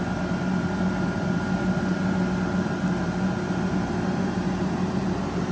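Steady low electrical hum with an even hiss and a faint, thin high tone above it, unchanging throughout: background room noise with no other event.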